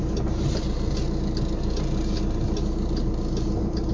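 Van engine running at low speed while reversing slowly, heard inside the cab as a steady low hum with faint scattered light ticks.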